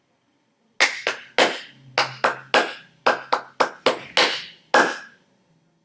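Hand claps in a rhythm pattern for a clap-back exercise: about twelve sharp claps over roughly four seconds, starting about half a second in, in short uneven groups with a few louder accents, ending on a single clap.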